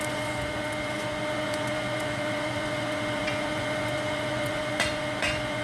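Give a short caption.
Hand hammer striking hot steel on an anvil while forging a sword tip.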